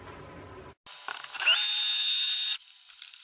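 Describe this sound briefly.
Black & Decker 18V cordless drill running in two steady high whines.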